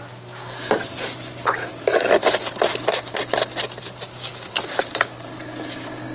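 Plastic engine-oil bottle being handled in gloved hands, its screw cap twisted, giving a quick irregular run of sharp clicks and knocks that stops about five seconds in.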